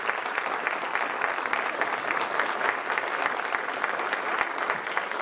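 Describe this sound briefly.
A roomful of people applauding, many hands clapping in a dense, steady patter.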